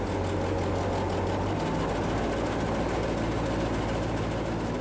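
Canal tour boat's engine running steadily under way, a low hum whose pitch changes about two seconds in.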